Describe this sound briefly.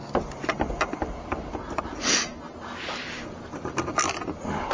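Scattered small clicks and taps of hands handling metal light-fixture parts.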